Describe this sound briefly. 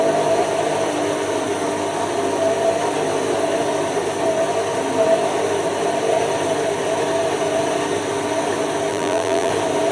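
Beko WM5100S front-loading washing machine turning its drum during a wash, the motor whirring steadily with a constant whine.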